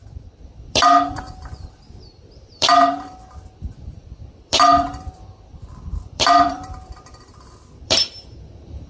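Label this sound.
BB target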